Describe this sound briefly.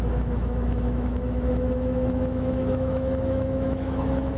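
Ikarus 250.59 coach's diesel engine pulling under way, heard from inside the passenger cabin over road rumble.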